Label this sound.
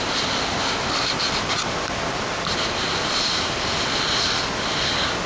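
rustling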